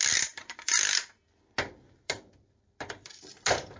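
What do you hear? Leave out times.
Long metal bar clamps being loosened and taken off a glued-up wooden box: scattered clicks and rattles from the clamp screws and jaws.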